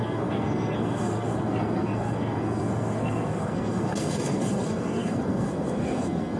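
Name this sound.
disc golf basket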